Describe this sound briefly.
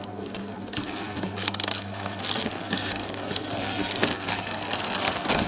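Roller shutter's tubular electric motor starting and running, turning the roller to lower the shutter, with a steady low hum and the slats rattling as they unwind.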